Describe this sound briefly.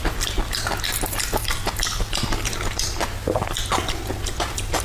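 Close-miked biting and chewing of whole marinated shrimp, the shells crunching as a dense stream of sharp, irregular crackly clicks.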